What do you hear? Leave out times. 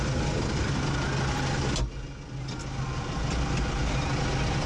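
New Holland T4.75 tractor's diesel engine running steadily under load while pulling a loader wagon that picks up hay, with the clatter of the machinery mixed in. The sound changes abruptly a few times.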